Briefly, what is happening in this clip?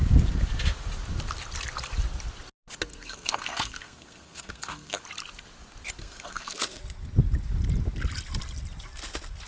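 Water splashing and sloshing in a large metal basin as raw green mangoes and their leaves are washed by hand.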